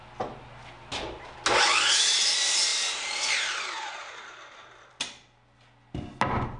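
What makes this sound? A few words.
miter saw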